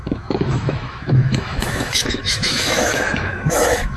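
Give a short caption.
Scattered small clicks and light scraping of close handling noise.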